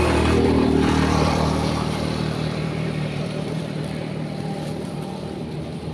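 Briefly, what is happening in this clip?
A motor scooter passing by.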